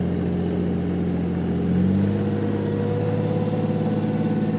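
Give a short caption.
Bombardier MPV-20 compact tractor's three-cylinder diesel engine running as the tractor drives.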